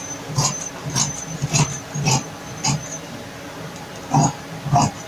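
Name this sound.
scissors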